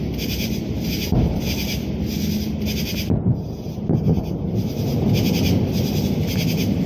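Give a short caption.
Fireworks display heard from a distance: sharp bangs of shells bursting at irregular intervals, about ten in all, over a steady background din.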